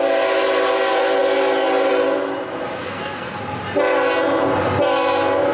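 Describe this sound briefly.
CSX diesel freight locomotive's air horn sounding a loud multi-note chord as a loaded coal train approaches.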